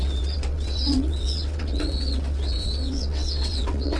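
A young squeaker pigeon giving a string of thin, high peeps, with a few short, low coos from adult pigeons mixed in.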